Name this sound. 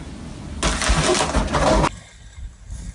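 foil balloon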